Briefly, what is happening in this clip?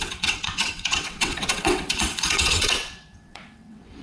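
Metal clicking and scraping as a snap ring is worked off a control-gear shaft on an outboard motor with a hand tool.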